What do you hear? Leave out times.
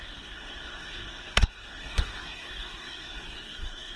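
Steady drone of an inflatable obstacle course's electric air blower running.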